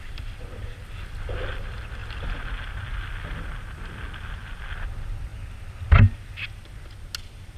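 Wind rumbling on the microphone and water moving around a plastic fishing kayak, with a steady hiss that cuts off about four and a half seconds in. About five and a half seconds in comes a single hard thump, the loudest sound, followed by a few light clicks.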